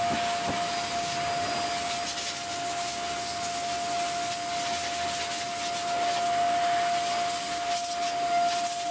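Vacuum cleaner running in blower mode: a steady rush of air with a constant whine, blowing dust out of an old desktop PC's case.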